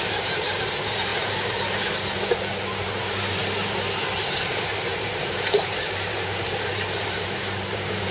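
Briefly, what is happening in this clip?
Radio-controlled scale trucks driving through shallow creek water, with splashing and the whir of their small electric motors.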